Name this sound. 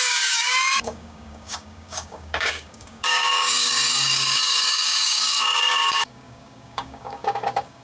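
power tool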